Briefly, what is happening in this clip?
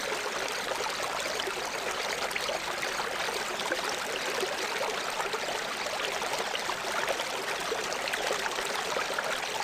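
Steady, unbroken sound of running water, like a flowing stream, with little low rumble.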